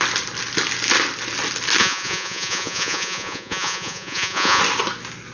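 Metallic plastic bubble mailer crinkling and crackling as hands open it and pull the contents out, in a string of irregular sharp crackles that thin out near the end.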